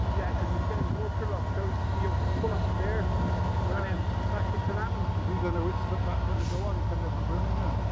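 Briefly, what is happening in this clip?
Class 67 diesel locomotive engines running at a steady, loud, low drone.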